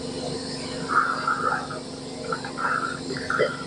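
Portable dental unit's suction running with a steady hum, with short squeaks coming and going from about a second in.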